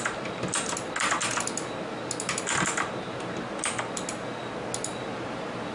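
Typing on a computer keyboard: irregular clusters of key clicks that stop about four and a half seconds in.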